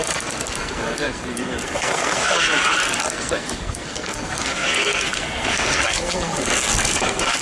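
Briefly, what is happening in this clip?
Shallow water splashing and lapping at a rocky shoreline, with scattered small knocks of handling noise and indistinct voices in the background.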